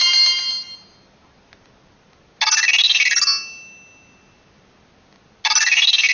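Samsung X680 flip phone playing polyphonic ringtone previews from its loudspeaker as the ringtone list is scrolled. One short phrase fades out about half a second in. The next ringtone's short phrase then plays twice, about three seconds apart, each fading out.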